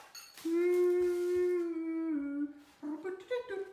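A person humming: one long held note that steps down in pitch about two seconds in, then a few short notes going up and down.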